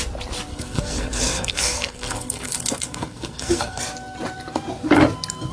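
Close-miked eating: crunchy chewing and biting of food with irregular small clicks, with a louder crunch about five seconds in.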